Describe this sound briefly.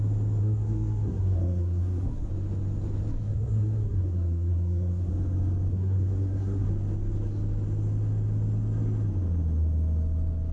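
Cummins ISL diesel engine of a 2006 Orion VII bus running loudly.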